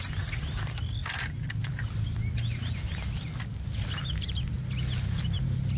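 Small birds chirping over and over, with a steady low hum underneath and a brief rustle about a second in.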